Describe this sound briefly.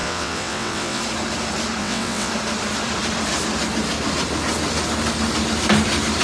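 Truck engine running as a truck draws closer, a steady rumble and hum growing slowly louder.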